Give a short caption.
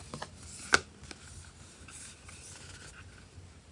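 A thin metal tool scraping pressed eyeshadow out of the pans of a palette, in stretches of dry scratching, with several sharp clicks and taps of the tool and palette.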